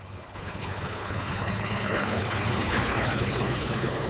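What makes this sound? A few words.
log truck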